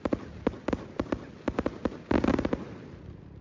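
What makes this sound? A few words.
firework cake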